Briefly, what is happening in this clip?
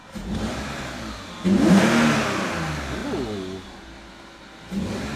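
2001 BMW 330Ci's M54B30 inline-six, fitted with a new cold air intake, being revved in Park.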